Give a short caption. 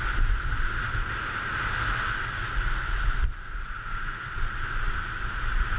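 Wind buffeting a skier-carried camera's microphone during a fast downhill ski run, a loud steady rush with heavy low rumble, over the continuous hiss of skis sliding on hard, thin snow.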